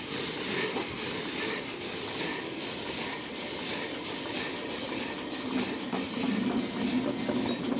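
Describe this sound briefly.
A 7.5-inch gauge live steam locomotive, a Little Engines 2-6-0, pulling away under steam: a loud hiss with regular exhaust chuffs from the stack that come faster as it gathers speed.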